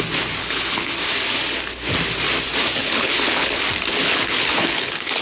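Thin plastic grocery bags rustling and crinkling as gloved hands dig through and pull at them, with irregular sharp crackles that grow louder in the second half.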